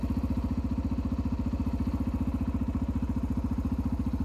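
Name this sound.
motorcycle engine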